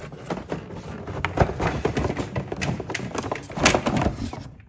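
Cardboard box being handled and rummaged through: rustling and scraping with a run of knocks and thumps, the loudest about four seconds in.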